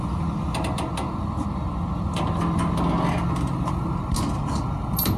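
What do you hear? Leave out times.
Utility-bed compartment door and latch being handled: scattered light clicks and creaks.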